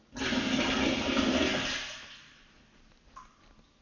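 Bleach poured from a glass measuring cup into a large plastic water cistern through its top opening, splashing down into the tank: a steady liquid rush of about two seconds that tails off.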